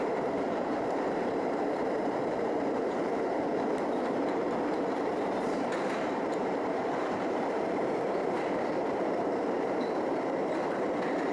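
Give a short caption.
Budd-built R32 subway train running at speed through a tunnel, heard from inside the front car: a steady, loud rumble of steel wheels on rail with occasional clicks.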